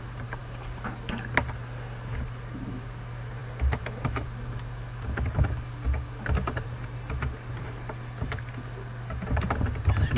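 Computer keyboard typing: irregular, quick keystroke clicks, in short runs with pauses, over a steady low electrical hum.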